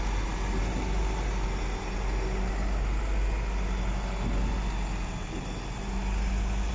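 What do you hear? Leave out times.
Junjin truck-mounted concrete pump running: a steady low diesel rumble with a whine that rises and falls over and over.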